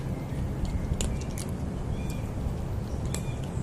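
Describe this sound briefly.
A cat crunching dry kibble: a handful of sharp crunches at irregular intervals.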